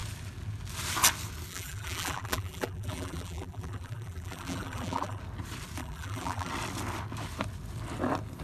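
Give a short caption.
A soap-soaked sponge squeezed and wrung by hand over a basin of suds, giving irregular wet squelches, squishes and gushes of soapy water, over a steady low hum.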